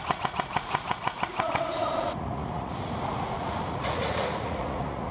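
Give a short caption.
Airsoft electric rifles firing in short full-auto bursts, each a rapid string of sharp clicking shots.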